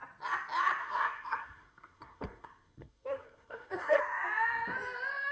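Two boys laughing hard: quick bursts of laughter, then a long, high, wavering stretch near the end.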